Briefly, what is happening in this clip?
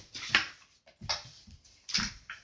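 Irregular taps, knocks and scrapes of hands working Play-Doh on a tabletop, pressing a plastic Play-Doh tub down onto the dough.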